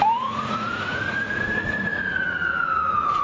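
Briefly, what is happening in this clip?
A KME fire engine heading out on a call.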